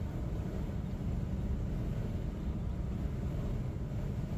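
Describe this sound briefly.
A car driving at road speed: a loud, steady low rumble of tyre and engine noise.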